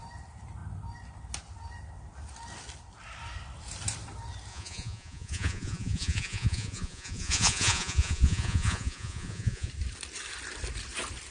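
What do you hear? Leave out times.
Dry, dead tomato vines and wire tomato cages crackling and rustling as they are pulled up and dragged.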